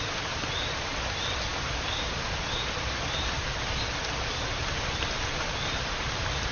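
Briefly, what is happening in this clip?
Steady rain falling.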